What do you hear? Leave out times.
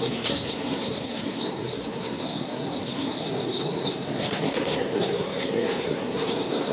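Small songbirds chirping and twittering, many short high calls following one another in quick succession over a steady background hiss.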